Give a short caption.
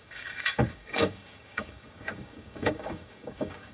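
Irregular clicks and light knocks of hand work on a wooden countertop being screwed down.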